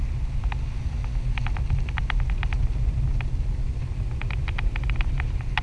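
Wind buffeting the microphone in a parasail flight: a steady low rumble, with bursts of small, quick clicks and ticks in the middle and near the end.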